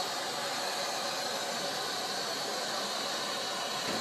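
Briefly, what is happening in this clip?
Metre-gauge Mallet tank steam locomotive No. 403 standing with steam up, venting steam in a loud, steady hiss that starts suddenly.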